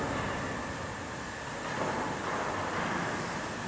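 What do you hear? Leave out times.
Y81F-200 hydraulic scrap metal baler running: a steady mechanical drone from the press and its hydraulic power unit, with a faint steady whine.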